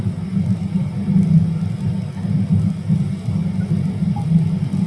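Low, steady rumbling background noise on a video-call audio line, with no speech.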